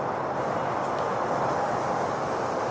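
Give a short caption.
Crickets trilling steadily in a high band over a steady rush of river water.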